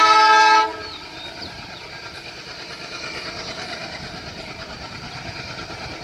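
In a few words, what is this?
diesel locomotive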